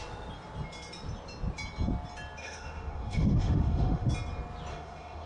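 Scattered, short chime-like ringing tones at several high pitches over a steady low hum, with one steady tone holding from about two seconds in and a brief dull low sound a little past the middle.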